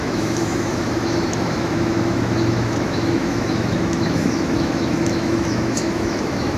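A Metrovalencia 4300-series electric train stands at the platform, its equipment giving a steady, level hum. Small birds chirp over it, and a brief knock comes near the end.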